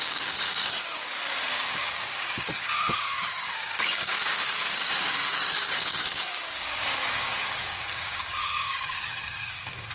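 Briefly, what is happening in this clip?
Handheld circular saw ripping a sawo Jawa board lengthwise: a steady high motor whine mixed with the rushing hiss of the blade in the wood.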